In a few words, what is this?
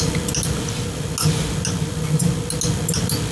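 computer mouse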